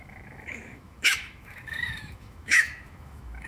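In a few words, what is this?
puppy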